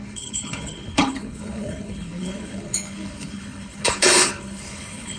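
Stainless steel milk pail clinking and knocking as it is handled and set down on the ground under a cow's udder, ready for hand milking. There are several sharp metallic knocks with a brief ring, the loudest about a second in and again near four seconds in.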